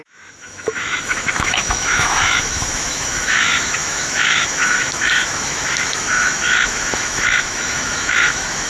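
Frogs calling in short repeated croaks, roughly one a second, over a steady high-pitched insect drone. A couple of sharp clicks about one and a half seconds in are the loudest sounds.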